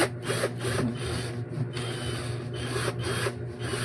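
Handling noise from a plastic-bodied cordless drill turned over in the hands: a string of short scraping rustles, about two or three a second, over a steady low hum. The drill's motor is not running.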